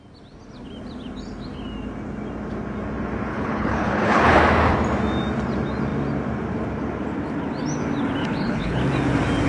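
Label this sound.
car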